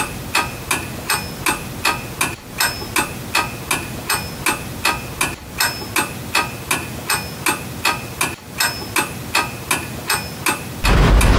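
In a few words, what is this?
clock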